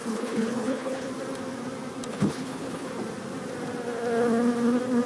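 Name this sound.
honey bees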